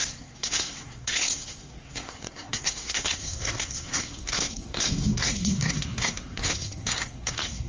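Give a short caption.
Rapid, irregular clinks and scrapes of hard objects knocking together.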